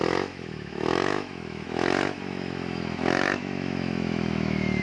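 Yamaha XMAX 250 scooter's single-cylinder engine blipped four times, then dropping back to a steady idle. It is heard through a tinny exhaust whose muffler baffling has been gutted ('bobokan'), as the mechanic judges it.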